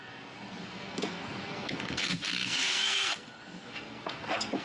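Cordless electric ratchet running hard for about a second and a half, a little after two seconds in, with a motor whine, spinning a brake caliper bolt loose. A few light metal clicks follow near the end.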